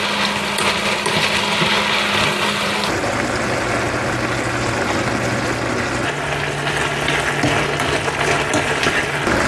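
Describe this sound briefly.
Beef and thick green onions sizzling as they are stir-fried in a pot.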